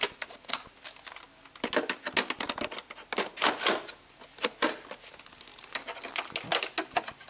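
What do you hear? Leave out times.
Hard plastic parts of a Miele Blizzard bagless vacuum cleaner being handled: the dust container and its parts are taken out and fitted back, giving many irregular sharp clicks, knocks and small rattles with some rustling between them.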